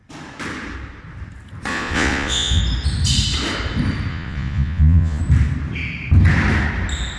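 Squash rally: the ball thuds repeatedly off rackets and walls, with short high squeaks of shoes on the court floor between the hits.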